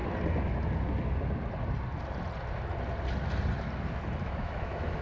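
Steady wind buffeting the microphone, a low rumble, over water washing against shoreline rocks.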